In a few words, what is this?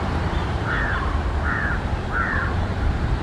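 train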